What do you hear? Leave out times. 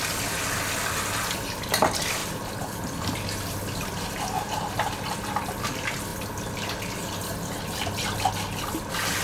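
Kitchen tap running into a sink while dishes and a glass jug are washed by hand, with clinks of dishes against the sink.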